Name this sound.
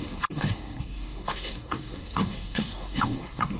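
knocking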